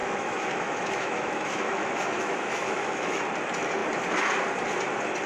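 Automatic eye-drop bottle filling and capping machine running with a steady mechanical clatter, plastic dropper bottles moving through its star wheel and conveyor. One brief, louder burst of noise comes about four and a half seconds in.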